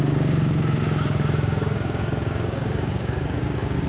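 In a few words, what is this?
vehicle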